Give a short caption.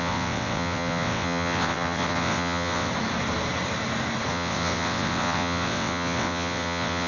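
Heavy diesel excavator engines running steadily under load, with scraping and clattering of steel on rock as the Hitachi Zaxis 470 rips rock.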